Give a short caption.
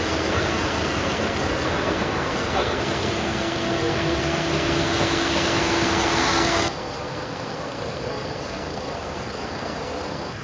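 Street traffic: vehicles running and passing with a steady engine hum over a noisy background.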